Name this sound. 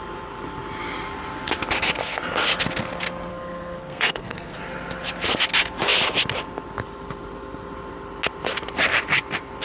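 clicks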